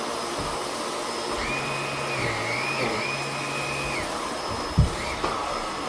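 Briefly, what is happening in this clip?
Upright vacuum cleaner running steadily, with a high thin motor whine over its rushing noise.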